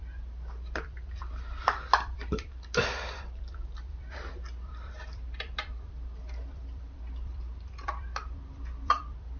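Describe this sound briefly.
Golden retriever puppy with her head in a potted plant, chewing and rooting in the gravel topping: scattered small clicks and crunches.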